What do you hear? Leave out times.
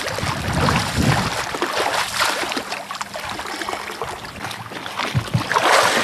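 Low rumble of water and wind on an action camera held at the sea surface.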